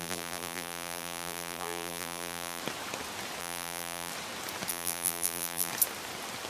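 Steady rushing hiss of a flood-swollen river and falling rain. Brief voice-like sounds at the start and about one and a half seconds in, and a quick run of sharp clicks near the end.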